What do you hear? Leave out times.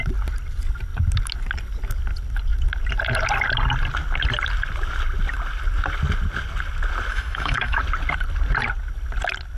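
Sea water lapping, splashing and gurgling around a camera held at the waterline, with many sharp water clicks over a low steady rumble.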